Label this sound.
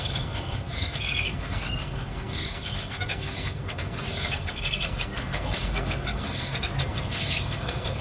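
bird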